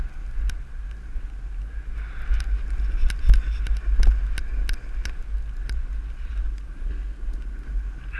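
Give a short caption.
Wind rumbling on the camera's microphone while riding downhill through powder snow, with the hiss and scrape of sliding on snow and scattered clicks and knocks.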